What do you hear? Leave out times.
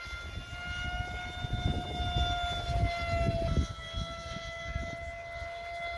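ElectriFly F-16 Falcon model jet's electric ducted fan whining steadily in flight.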